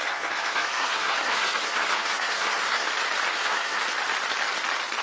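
Studio audience applauding steadily, beginning to die away near the end, heard on an old 1954 radio broadcast recording.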